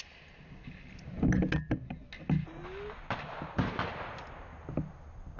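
Gunfire: several sharp cracks of differing loudness, at irregular spacing, some in quick pairs.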